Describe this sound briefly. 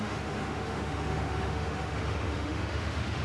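DRS Class 68 diesel locomotive's Caterpillar V16 engine working hard as it pulls the train away.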